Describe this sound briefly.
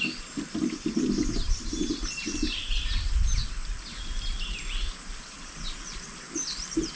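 Small birds chirping: many short, quick calls overlapping through the whole stretch, with a low rumble underneath.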